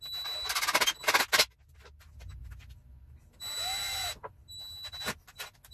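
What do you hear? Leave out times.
Cordless drill/driver run in short bursts while driving screws into wood.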